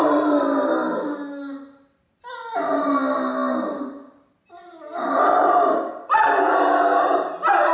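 A young Great Dane howling at his squeaky mouse toy: a run of long, loud howls, one after another with short breaks between them.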